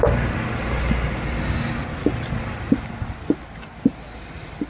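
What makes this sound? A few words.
clicks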